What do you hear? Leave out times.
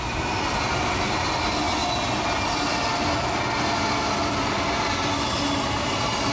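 A train passing close by.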